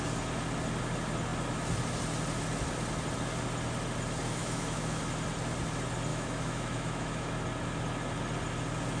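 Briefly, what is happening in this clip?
A steady, low engine hum with a few unchanging low tones, under a hiss that swells and fades.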